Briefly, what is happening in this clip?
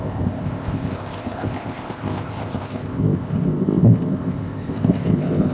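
Electric RC mono-hull speedboat on a 3S LiPo, its motor whining and hull hissing through spray as it planes across the water, swelling and fading as it runs nearer and farther.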